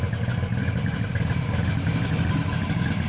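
Supercharged 540 cubic inch big-block Chevy V8 with a solid roller cam, running at a steady idle through its stainless exhaust, heard at the tailpipes.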